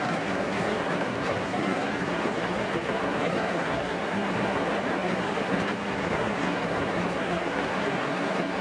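Heavy rain pouring steadily, heard from inside a bus shelter: a loud, even hiss that does not let up.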